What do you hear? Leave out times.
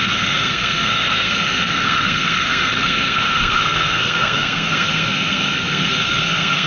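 High-pressure washer wands spraying water onto a semi truck.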